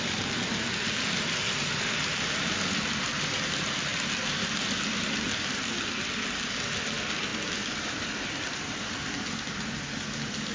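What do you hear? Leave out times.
N-gauge model train, a TOMIX C57 steam locomotive with coaches, running on the layout's track: a steady, even rolling hiss.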